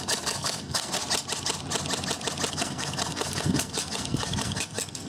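JG M16A4 airsoft electric rifle firing a rapid string of shots, about six or seven a second, each a sharp clack.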